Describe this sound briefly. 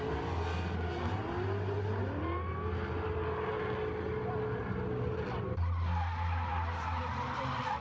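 Drift cars sliding around a track, their engines revving up and falling back again and again as the drivers work the throttle, with tyres screeching.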